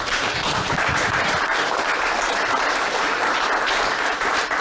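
An audience applauding, starting suddenly and holding steady.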